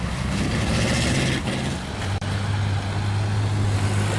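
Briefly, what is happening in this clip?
Lifted 4x4 mud trucks' engines running at high, held revs as they plow through a mud bog pit.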